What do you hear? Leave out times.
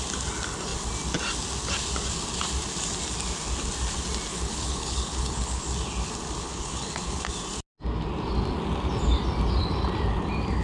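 Chorizo and onion sizzling steadily as they fry in a small pan on a gas camping stove, with scattered clicks of metal tongs turning the pieces against the pan.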